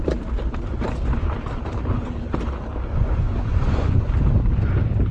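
Mountain bike rolling along a trail: wind rumbling on the microphone, with frequent short knocks and rattles from the bike over rough ground.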